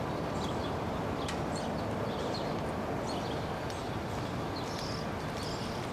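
Outdoor ambience: a steady low rumble of background noise with faint, scattered high chirps and ticks.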